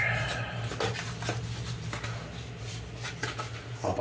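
Hands opening a small cardboard box and working its contents out: soft cardboard and paper rubbing, a sharp click about a second in and a few lighter ticks, over a steady low hum.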